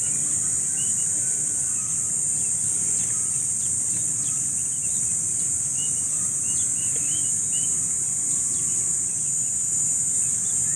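Insects droning steadily at a high pitch, with scattered short bird chirps over it.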